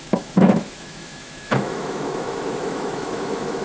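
Two short metal knocks, then a metal lathe is started: a sharp clunk about two seconds in, and the spindle and chuck then run with a steady mechanical hum.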